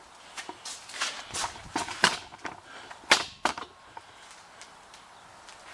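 Footsteps on a concrete floor, a run of sharp, uneven scuffs and knocks close by for about four seconds, then stopping.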